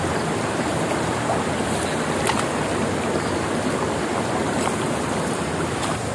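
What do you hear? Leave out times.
Steady rush of flowing water.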